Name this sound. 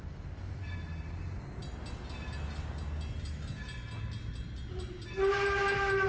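steam locomotive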